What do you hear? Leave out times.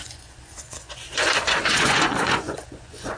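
Old magazine pages and paper clippings rustling and sliding as they are handled and turned over.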